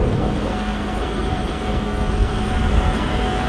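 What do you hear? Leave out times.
Airport crash tender's engine and fire pump running while its roof turret sprays a powerful jet of water: a steady mechanical drone mixed with an even rushing hiss.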